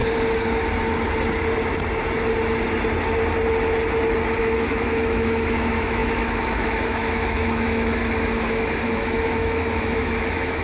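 Airbus A350's Rolls-Royce Trent XWB jet engines at idle thrust while the airliner taxis, a steady rushing hum with a constant low whine. A single faint click sounds about two seconds in.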